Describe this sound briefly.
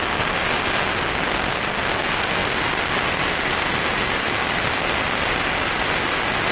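Steady, even static hiss from an analog FPV video receiver's audio channel, with no motor or voice in it.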